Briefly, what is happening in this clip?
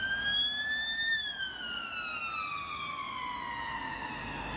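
UK ambulance sirens.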